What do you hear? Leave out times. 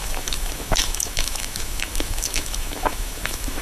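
A person chewing food close to a clip-on microphone.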